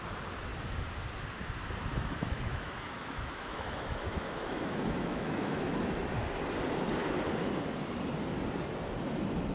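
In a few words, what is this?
surf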